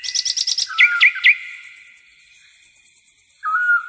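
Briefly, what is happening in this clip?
Night nature soundscape.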